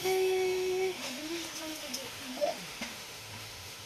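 Washed rice and dal hitting hot mustard oil in the pot and sizzling as they begin to fry. A voice holds one long note in the first second, and fainter voices follow.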